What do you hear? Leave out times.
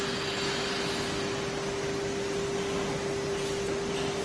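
ATC CNC wood router running a cut, its 9 kW air-cooled spindle giving a steady high tone over the rush of the dust extraction and vacuum system.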